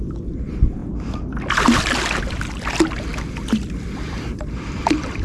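Sea water and wind around a fishing kayak: a steady low rumble with a few light knocks on the hull, and a brief loud rush of noise about one and a half seconds in and again near the end.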